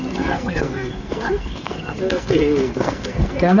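Men's voices talking in the open, faint and scattered at first, then one voice speaking loudly near the end.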